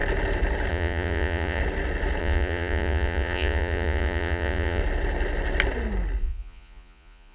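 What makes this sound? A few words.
underwater scooter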